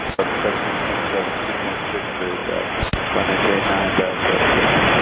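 Air traffic control radio feed: a steady static hiss with a faint, unintelligible voice transmission under it, broken by two sharp clicks, one near the start and one about halfway through.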